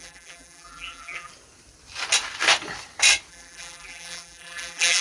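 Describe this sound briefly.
Hard woody shell of a boiled bael fruit cracking as it is broken open by hand.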